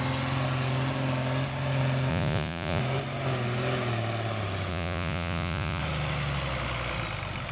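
Farm tractor's diesel engine running flat out while dragging a weight-transfer sled in a tractor pull. Its pitch sinks steadily over the second half as the engine is lugged down under the growing load, with a faint high whine falling along with it.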